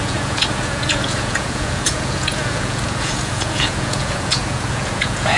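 Irregular soft clicks and smacks of people eating with their fingers, about one or two a second, over a steady low hum. A brief vocal sound comes near the end.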